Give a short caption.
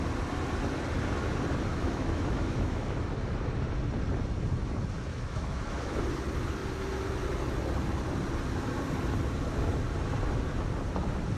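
Vehicle driving at speed on a gravel road: a steady low rumble of tyres and engine, with wind buffeting the outside-mounted microphone.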